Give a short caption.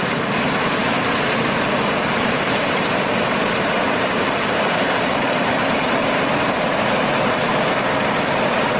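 Bizon Rekord Z058 combine harvester running while harvesting oats: a steady drone of its diesel engine and threshing machinery, growing gradually louder as it comes closer.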